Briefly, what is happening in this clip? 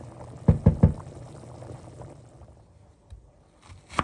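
Pot of egg noodles at a rolling boil, bubbling steadily.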